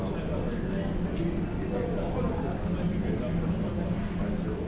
MSP Airport Terminal 2 - Terminal 2 Gate H12
The sounds of Gate H12 in Terminal 2 at the Minneapolis St Paul International Airport